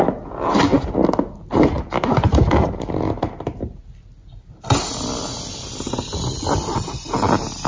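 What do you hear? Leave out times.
Rubber balloon filled with slime being handled, with irregular scraping and squeaking.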